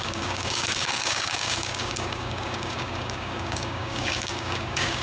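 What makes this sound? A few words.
plastic packet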